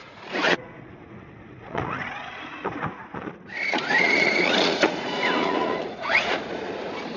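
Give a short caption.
Arrma Outcast 4S RC truck's brushless electric motor whining, rising and falling in pitch in several bursts as it accelerates and slows, over the rush of its tyres on asphalt.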